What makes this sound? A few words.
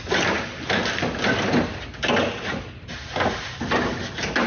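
car bumper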